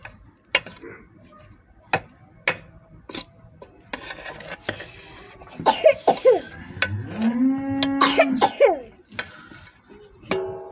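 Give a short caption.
Metal ladle scraping and clinking against a metal cooking pot as rice is served out, a string of sharp clinks with short scrapes between them.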